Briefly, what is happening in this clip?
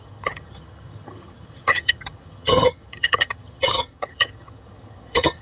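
A metal slotted spoon clinking and scraping against the inside of a glass jar of water, in irregular sharp taps as seeds are scooped out.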